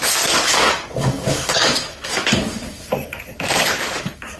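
Wooden rigid heddle loom being worked as the warp is advanced: beams turning and ratchets being released give an irregular series of wooden knocks and rubbing, scraping sounds.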